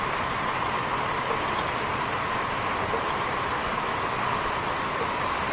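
Heavy tropical rain falling steadily: an even, unbroken hiss.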